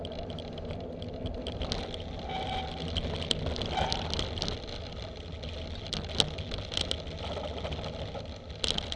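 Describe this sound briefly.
Cyclocross bike ridden fast over a rough dirt trail: a steady rumble of tyres and wind on the microphone, with the bike rattling and a few sharp knocks over bumps.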